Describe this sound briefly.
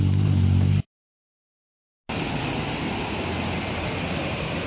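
Cars driving past on a rain-wet road: engine hum that rises and falls as each one passes, with tyre hiss on the wet asphalt.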